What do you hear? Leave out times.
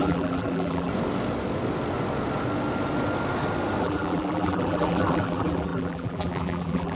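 Rental go-kart running at racing speed, its motor drone sliding up and down in pitch as it speeds up and slows through the corners. Several louder rushes of noise come and go.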